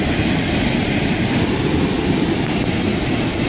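Floodwater pouring over a low weir crest and churning below it: a steady, even rush of falling water.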